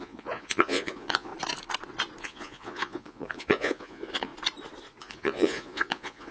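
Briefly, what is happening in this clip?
Close-miked eating sounds: continual chewing with wet mouth smacks and clicks as two people eat dumplings and meat.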